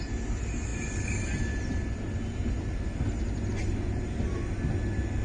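Indian Railways LHB passenger coaches rolling past close by: a steady rumble of wheels on rails.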